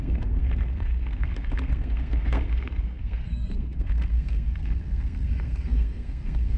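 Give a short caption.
Bicycle riding along a dirt forest trail: a steady rumble of wind on the microphone, with the tyres crunching over leaves and twigs and frequent small clicks and rattles. A few short high tones sound now and then.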